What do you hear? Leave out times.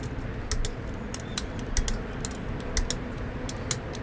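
Ratchet torque wrench tightening the main bearing cap bolts on a Honda B18 engine block, its pawl clicking in quick runs as the handle is swung back between pulls.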